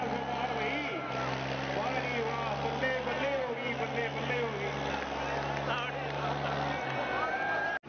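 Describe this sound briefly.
Diesel engines of two tractors, a Deutz-Fahr and a New Holland, running hard under load in a tractor tug-of-war.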